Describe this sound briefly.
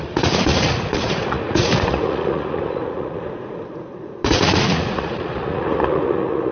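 Aerial firework shells bursting overhead.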